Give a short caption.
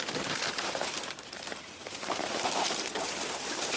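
Dry palmetto fronds scraping and dead leaf litter crunching as someone pushes through the scrub on foot.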